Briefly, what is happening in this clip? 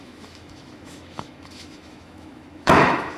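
Sharp clicks and knocks.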